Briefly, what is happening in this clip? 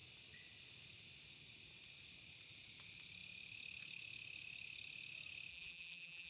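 Dense night chorus of insects.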